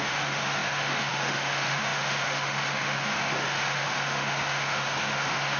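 A boat's motor running steadily under way, a low even hum over a hiss of rushing water and wind.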